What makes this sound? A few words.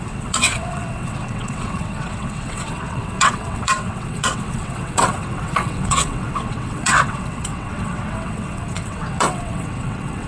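spatula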